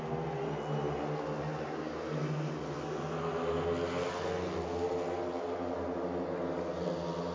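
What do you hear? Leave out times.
A pack of four speedway motorcycles racing, their 500 cc single-cylinder methanol engines making a steady many-toned drone.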